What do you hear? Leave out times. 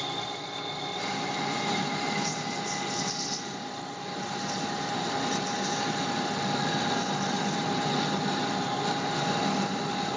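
Metal lathe running steadily with a constant whine while turning a steel workpiece held in a four-jaw chuck.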